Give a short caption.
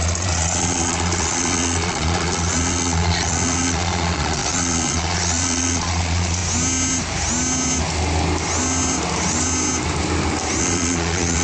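Outboard long-tail boat engine running steadily on the river, a constant low drone.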